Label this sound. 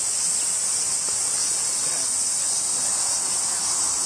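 insects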